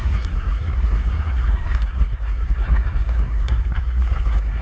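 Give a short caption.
Polaris RZR side-by-side driving over a dirt trail: a steady low rumble of engine and rough ride, with scattered sharp ticks throughout.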